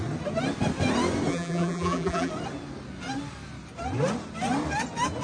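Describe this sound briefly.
A Dodge muscle car's V8 engine revved in short rising blips.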